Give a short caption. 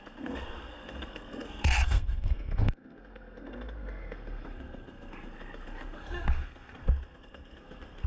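Dirt bike engine running under steady throttle, heard from an onboard camera with wind on the microphone.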